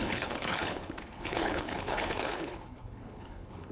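Plastic bag and paper packet crinkling as hands open them, an irregular crackling that stops about two and a half seconds in, leaving a quiet room.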